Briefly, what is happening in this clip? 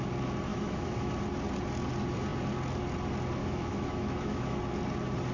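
Kubota M4-071D tractor's diesel engine running steadily at working speed while driving a Woods BW12 bat wing mower.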